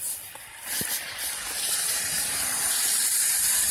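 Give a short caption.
A car drives past on a wet, slushy road.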